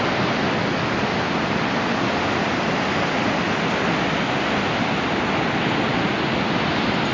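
Ocean surf breaking steadily on the beach: an even, unbroken rushing hiss.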